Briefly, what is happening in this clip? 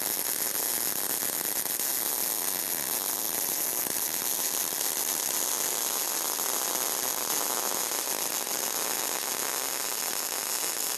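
MIG welding arc crackling steadily.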